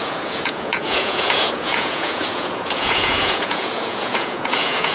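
Footsteps scuffing and crunching on a snowy stone path: irregular small clicks and scrapes over a steady background hiss.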